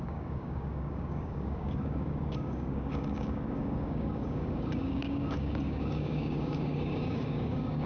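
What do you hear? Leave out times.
Steady low rumble of road traffic and engines in an urban lot.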